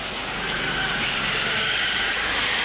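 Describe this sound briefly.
Steady road traffic noise of a busy street, a continuous rumble of passing vehicles.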